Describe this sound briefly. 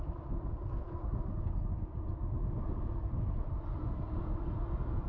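Rad electric bike's hub motor whining steadily at cruising speed, several even tones held throughout, over a low rumble of wind on the microphone.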